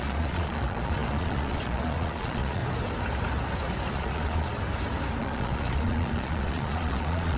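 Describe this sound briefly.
A single foaming fountain jet splashing down into its pool: a steady, even rush of falling water.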